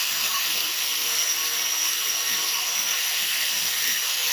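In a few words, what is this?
angle grinder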